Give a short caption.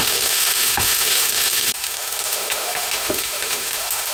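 Vegetable-and-egg fried rice sizzling in a nonstick frying pan while a silicone spatula stirs it, with frequent quick taps and scrapes against the pan as the egg is broken up and cooked through.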